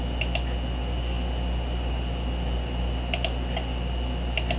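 Sharp clicks of computer input, mostly in close pairs, four or five times, over a steady low electrical hum and a faint high-pitched whine.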